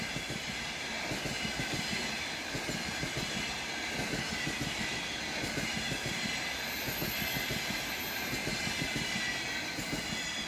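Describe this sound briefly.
ChS7 electric locomotive and its passenger coaches passing at speed, the locomotive coasting with its pantographs lowered.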